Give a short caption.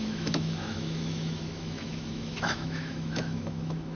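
A steady low mechanical hum, like a vehicle engine running, with a few sharp clicks and knocks scattered through it.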